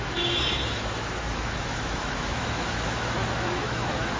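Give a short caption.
City street traffic noise, a steady low rumble.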